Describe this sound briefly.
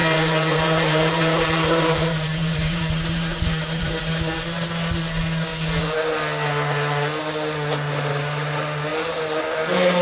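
Handheld electric palm sander running steadily on a hand-hewn wooden beam, a constant motor hum.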